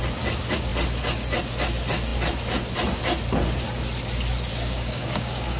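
Running water spraying onto a plastic cutting table over a steady low hum, with a quick series of light knife clicks, about four a second, for the first half as a knife scores narrow V-shaped cuts into a flounder.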